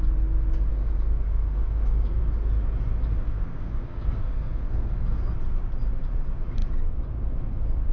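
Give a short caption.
Interior of a city bus on the move: a steady low rumble of engine and road, with a faint hum that comes and goes and scattered clicks and rattles from the cabin.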